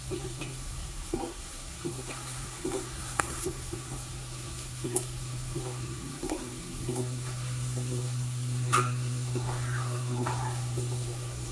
Fermentation airplaintation 09/07/2020
Air gaps releasing an air during fermentation process of apple cider making